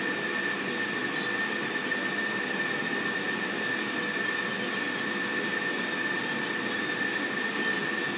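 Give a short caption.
Xenetech XLT laser engraver running a marking job: a steady mechanical whir with a constant high whine over it, unchanging throughout.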